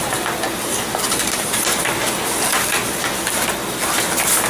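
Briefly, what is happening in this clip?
Clear plastic bag rustling and crinkling as laser-cut balsa sheets are handled and slid into it, with irregular light crackles and clicks.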